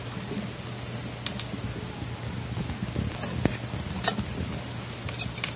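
Golden hamsters scrabbling and rustling in wood-shaving bedding: faint scattered scratches and small clicks, the sharpest a few times in the middle and near the end.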